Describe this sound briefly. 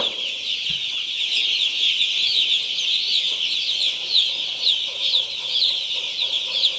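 A dense, continuous chorus of high-pitched peeping from thousands of day-old chicks.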